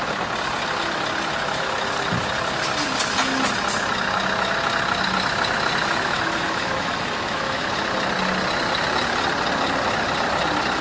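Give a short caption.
Scania R500 tractor unit's V8 diesel engine running as the truck manoeuvres slowly with a trailer coupled.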